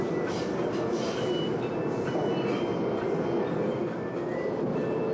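MTR West Rail Line eight-car electric train running between stations, heard from inside the carriage: a steady, even rumble of wheels and running gear, with a few short faint high tones over it.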